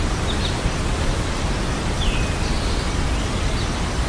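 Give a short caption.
Outdoor field ambience: a steady low rumble of wind on the microphone.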